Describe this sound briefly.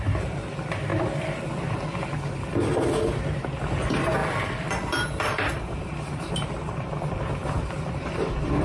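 Ham-bone broth poured from a pitcher into a hot pot of sautéed vegetables and dry split peas.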